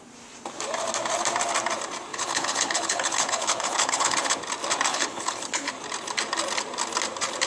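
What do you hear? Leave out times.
Electric sewing machine stitching in runs, its needle mechanism clicking rapidly.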